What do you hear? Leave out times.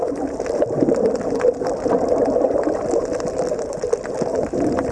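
Underwater ambience picked up by a camera in its waterproof housing: a steady, muffled rush of water with faint scattered crackling clicks.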